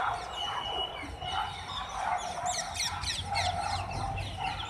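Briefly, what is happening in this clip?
A dense chorus of many birds chirping and calling at once, without a break, over a steady low rumble.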